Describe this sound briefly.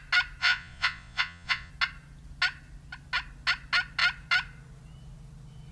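Turkey cutting.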